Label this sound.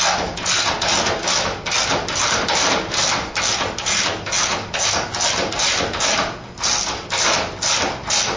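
ratchet wrench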